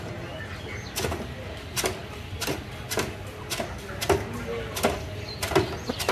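A slaughtered chicken thrashing head-down in a metal killing cone, its wings beating against the metal in about eleven irregular knocks, one or two a second. These are the bird's reflexive death flaps after the cut.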